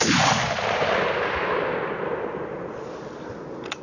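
A single .300 Win Mag rifle shot, followed by its echo rolling away and fading over about three seconds. A few sharp clicks come near the end.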